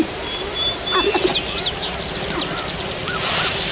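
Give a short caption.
Sharp-tailed grouse calling on a lek.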